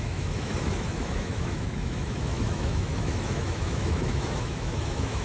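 Tornado wind driving heavy rain, with the gusts buffeting the microphone: a loud, unbroken rush with a fluttering low rumble.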